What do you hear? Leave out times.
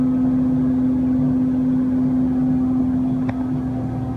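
Electric water pump humming steadily as it pumps treated water from storage drums into the aquarium tanks.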